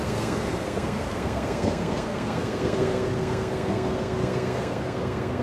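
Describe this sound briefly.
Powerboat engines droning as the boats run through choppy inlet waves, over a steady wash of surf, spray and wind on the microphone.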